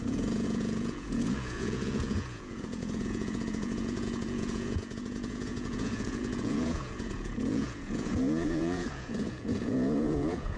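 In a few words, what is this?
dirt bike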